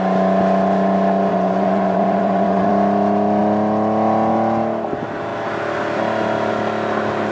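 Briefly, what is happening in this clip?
Exhaust note of a 1998 Acura NSX-T's V6 through a GT lightweight exhaust, heard from the rear bumper while driving.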